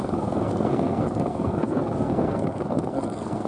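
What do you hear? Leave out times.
Steady, loud low rumbling rush of wind buffeting the microphone, with no distinct events.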